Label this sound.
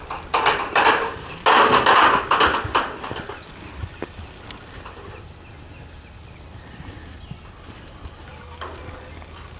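gate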